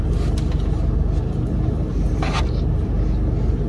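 Steady low hum inside a parked car, with faint eating noises as two people chew donuts and one short sound about two and a half seconds in.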